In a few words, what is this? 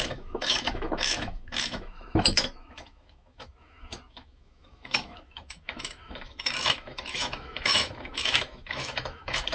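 ratchet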